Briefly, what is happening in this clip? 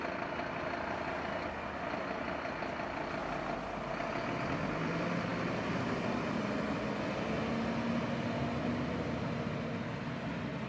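Fire truck siren heard from inside the cab.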